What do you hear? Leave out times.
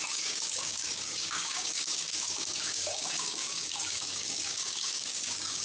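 Small homemade decorative waterfall: a thin stream of water falling and splashing steadily into a shallow basin, a constant hiss.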